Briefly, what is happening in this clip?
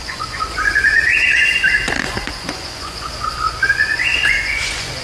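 A bird calling.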